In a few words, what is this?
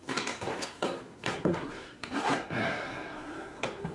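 metal handling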